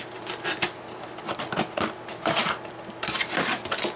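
Cardboard box being opened by hand: an irregular run of sharp clicks, scrapes and rustles as the lid and flaps are pried loose and lifted.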